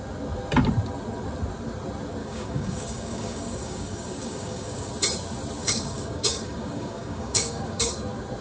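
Handling noises at a fish-cleaning table and sink: a heavy knock about half a second in, a hiss for a couple of seconds, then a handful of sharp clicks and knocks at uneven intervals.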